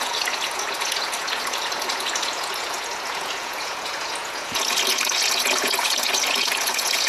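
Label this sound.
water tap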